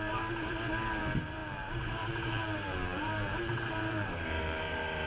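Mini jet boat's engine running hard, its pitch wavering up and down, over the rush of whitewater, with a brief knock about a second in. The engine is hitting the rev limiter because the jet's impeller is badly worn.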